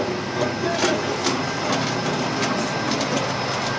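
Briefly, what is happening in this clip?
Truck's diesel engine running steadily with a low hum, with scattered sharp metallic clicks and rattles.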